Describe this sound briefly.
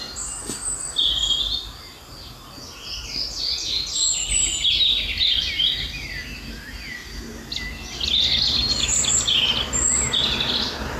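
Many small birds chirping and singing, short calls and trills one after another, over the low steady hum of a car creeping along a rough dirt track.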